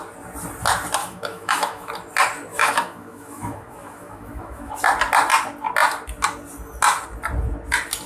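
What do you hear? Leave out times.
Metal spoon stirring a thick spice paste in a ceramic bowl, clinking and scraping against the bowl in quick runs with short pauses between them.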